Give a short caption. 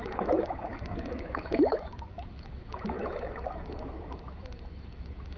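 Shallow water sloshing and lapping as a hand lowers a small redear sunfish into it and lets it swim off.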